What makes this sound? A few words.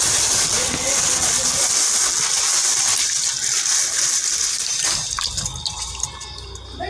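water splashing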